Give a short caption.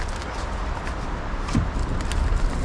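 Pine poles knocking against wood as they are handled beside a lean-to roof, with footsteps on the forest floor. There are four or so separate knocks.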